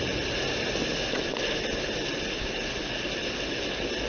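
Rain falling steadily, a constant even hiss, with a couple of light taps about one and a half seconds in.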